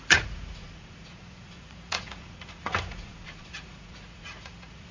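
A few sharp clicks and taps of hard plastic parts and tools being handled on a workbench. The loudest is about a third of a second in, with two more around two and three seconds in, and a steady low hum runs beneath them.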